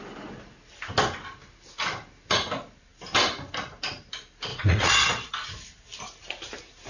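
Irregular knocks, clicks and clunks of someone handling tools and gear in a garage, the loudest a heavier thump about five seconds in.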